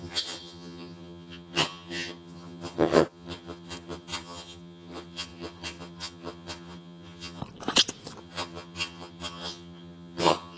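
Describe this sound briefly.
A person chewing food close to the microphone: wet mouth clicks, lip smacks and soft crunches coming irregularly.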